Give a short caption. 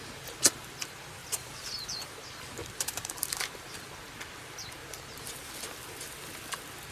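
Close-up eating sounds: wet lip smacks, chewing and fingers picking at grilled fish, heard as scattered short clicks and smacks with no talk.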